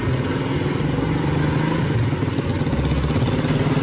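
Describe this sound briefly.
A motorcycle engine running.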